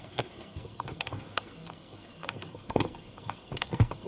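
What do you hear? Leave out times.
Fabric cat tunnel crinkling and rustling in irregular bursts of light clicks as a cat shifts about inside it.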